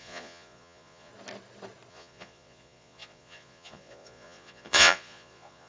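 Scattered clicks and scrapes of hands handling a thin insulated copper wire on a tabletop and stripping off its insulation, with one louder scraping rustle about four and a half seconds in, over a steady low hum.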